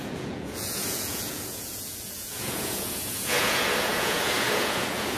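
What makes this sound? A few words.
cutting machine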